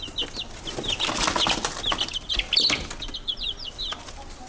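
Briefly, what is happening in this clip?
Baby chicks peeping: rapid clusters of short, high chirps.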